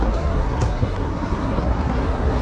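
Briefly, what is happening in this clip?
Steady rumble of city road traffic heard from a busy sidewalk, an even noise with a strong low hum and no single vehicle standing out.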